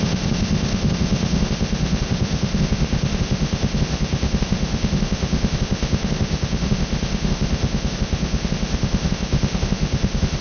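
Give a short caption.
Steady low buzz and hiss from a blank stretch of videotape playing back, with a thin high whine above it.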